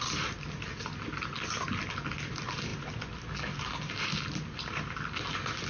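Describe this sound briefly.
Two Welsh corgis biting and chewing raw cabbage leaves: a steady run of irregular, crisp crunches.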